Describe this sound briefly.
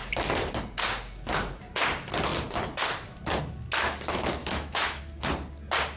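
Step dancers stomping and clapping in unison.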